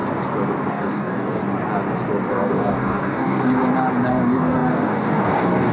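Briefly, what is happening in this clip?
Street traffic noise.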